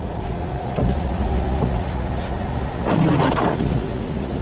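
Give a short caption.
Steady low rumble and hum of a car's engine and tyres, heard from inside the cabin while driving slowly.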